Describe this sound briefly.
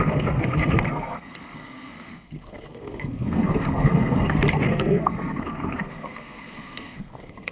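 Underwater sound of a scuba diver breathing through a regulator.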